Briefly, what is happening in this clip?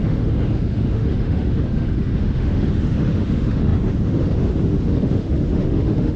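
Motorcycle riding at speed, heard through a bike-mounted camera microphone.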